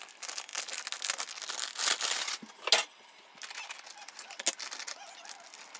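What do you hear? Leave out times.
Plastic packet of hotteok mix crinkling and rustling as it is opened and handled over a glass bowl.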